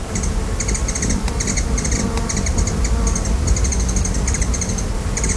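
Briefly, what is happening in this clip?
Hummingbird calls.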